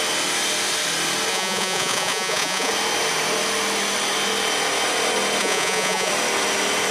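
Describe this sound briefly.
Cordless drill boring through a fibreglass boat transom with a size 404 bit, enlarging a pilot hole.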